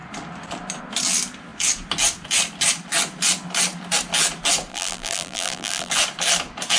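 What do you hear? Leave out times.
Ratchet wrench clicking as it tightens the small nut that holds a motorcycle's rear brake fluid reservoir to its bracket. A few scattered clicks come first.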